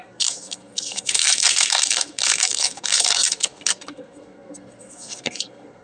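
Foil wrapper of a hockey card pack being torn open and crinkled: a dense run of crackling for about four seconds, then only faint handling of the cards.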